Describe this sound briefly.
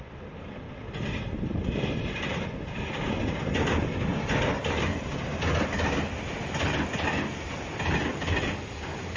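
Hanshin Railway limited express electric train passing close, its wheels clattering over the rail joints in quick runs of strikes.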